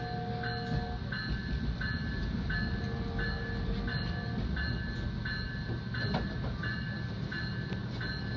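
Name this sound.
train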